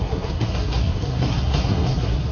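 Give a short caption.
Freight train rolling past: a steady rumble with the wheels clicking over the rail joints.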